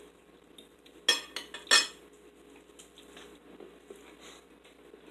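Metal forks clinking and scraping against dinner plates while eating, with a few sharp, louder clinks between about one and two seconds in.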